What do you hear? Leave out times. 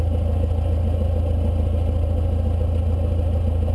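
Light aircraft's piston engine running at low power while taxiing, heard from inside the cabin as a steady low drone.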